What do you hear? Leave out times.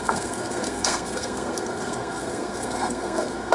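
A spatula stirring a thick spinach and ricotta mixture around a metal frying pan, with several short scrapes and knocks against the pan.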